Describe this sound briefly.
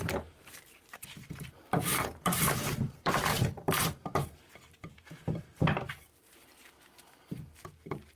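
A neck knife being batoned through wood with a wooden stick.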